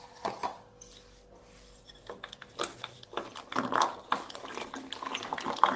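Traditional wooden hand churner spun back and forth between the palms in a glass bowl, whisking yogurt and gram flour into batter: irregular wet clicks and knocks of the wood against the glass. The churning is sparse at first and grows busier after a couple of seconds.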